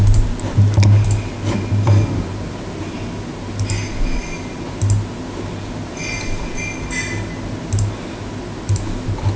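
Scattered clicks of a computer mouse and keyboard at irregular intervals, with a few short clusters of clicking.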